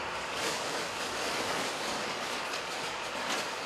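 Curb Sorter recycling truck tipping its load: mixed recyclables pour out of the raised bin in a steady clattering rush of falling material, with a low rumble underneath.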